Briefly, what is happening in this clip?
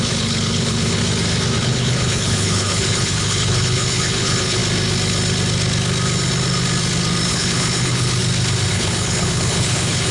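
Diesel freight locomotive running, a loud steady engine drone with a dense hiss of noise above it.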